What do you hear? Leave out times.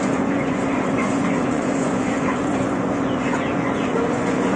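Stepper motors of a DIY plasma CNC table driving the gantry and torch head with no arc lit, a quiet steady hum; the Z axis runs on a DSP stepper driver for smoother, quieter motion.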